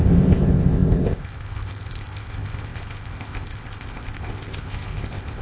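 A 40 hp outboard motor running steadily at slow trolling speed, a low drone. About a second and a half in the sound drops abruptly to a quieter engine hum under water trickling and splashing along the hull.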